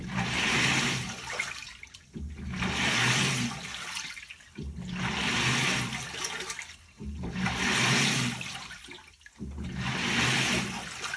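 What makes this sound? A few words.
washing machine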